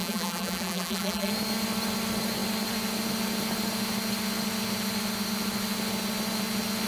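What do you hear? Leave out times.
A drone's electric motors and propellers, heard up close from its onboard camera: a steady, loud hum with a high whine above it, the pitch wavering briefly a few times as it manoeuvres.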